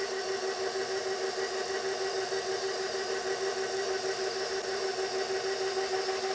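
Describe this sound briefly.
KitchenAid stand mixer driving its pasta roller attachment, the motor and gears running with a steady whine as a sheet of dough is rolled through.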